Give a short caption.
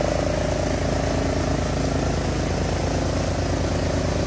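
Cub Cadet 760 ES 33-inch walk-behind mower's engine running steadily under load as it cuts grass.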